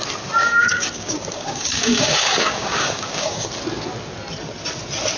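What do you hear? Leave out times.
Dry, gritty sand-cement being crushed in the hands and poured through the fingers.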